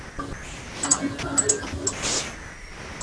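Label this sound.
computer keyboard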